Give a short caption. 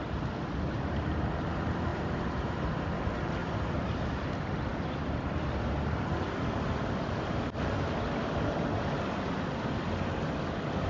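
Small fishing boat's engine running with a steady drone, over wind and water noise.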